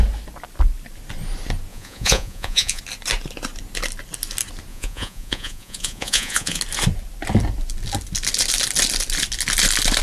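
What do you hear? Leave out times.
Hands tearing open a small cardboard trading-card box, with scattered clicks and scrapes of card stock.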